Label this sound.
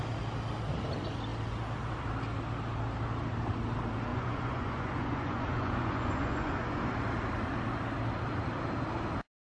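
tram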